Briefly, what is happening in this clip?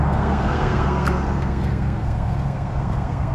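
A motor vehicle engine running nearby, a steady low hum that shifts a little in pitch.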